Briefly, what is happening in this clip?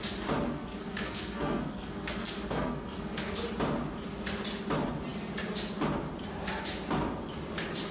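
Flywheel-driven mechanical power press punching razor-blade tape from galvanised steel strip.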